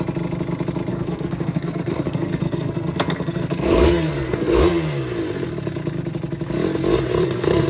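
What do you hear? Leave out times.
Yamaha TZR two-stroke motorcycle engine idling steadily while the bike stands.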